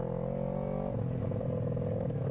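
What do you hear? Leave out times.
Sport motorcycle's engine running at low speed on a rough dirt trail.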